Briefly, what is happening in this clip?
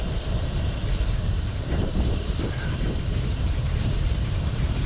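Wind buffeting an action camera's microphone on a moving road bike, a steady low rumble mixed with tyre noise on asphalt.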